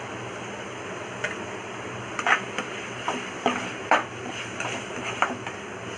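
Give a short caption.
Spatula scraping and knocking against a metal pan while prawns are stirred.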